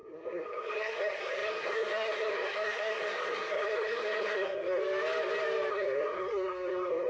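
Multi-chime steam whistle of a Shay geared steam locomotive blowing a long chord of several tones. It is briefly broken and re-sounded just before five seconds in, then held on.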